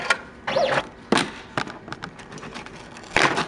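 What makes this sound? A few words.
embroidery machine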